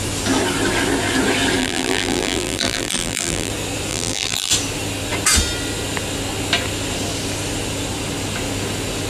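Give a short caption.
Apple juice poured from a carton into a saucepan on a gas hob.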